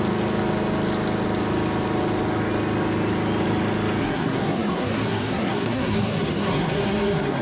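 Radio-controlled model boat's motor running with a steady hum.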